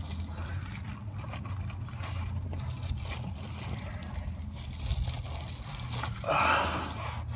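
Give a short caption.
Engine oil draining in a steady stream from the open drain-plug hole of a 2014 Mazda 3's oil pan into a drain pan.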